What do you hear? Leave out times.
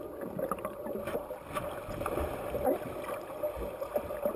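Water sloshing and splashing around an action camera held at and below the lake surface, muffled whenever it goes under, with irregular knocks and a steady hum underneath.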